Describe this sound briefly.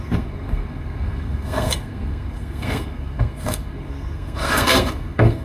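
Kitchen knife working a fish on a wooden cutting board: irregular sharp knocks of the blade on the board and short scraping strokes.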